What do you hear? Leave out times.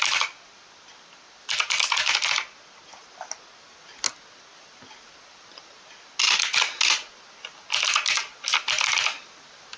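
Typing on a mechanical keyboard.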